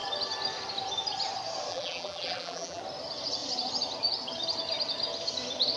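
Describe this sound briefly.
Small birds chirping busily and continuously in the background.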